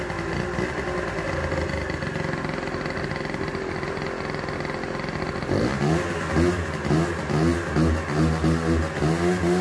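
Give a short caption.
Honda Dio 50cc two-stroke scooter engine running on a Stihl MS 180 chainsaw carburetor, revving up and falling back again and again.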